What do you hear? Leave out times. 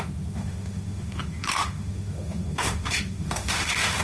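Clear plastic packaging and bags being handled: scattered clicks and taps of hard plastic.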